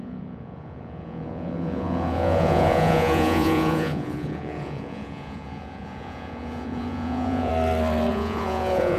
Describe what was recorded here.
British Motorcycle Grand Prix 2005 ... MotoGP warm up ... single point stereo mic to mini-disk ...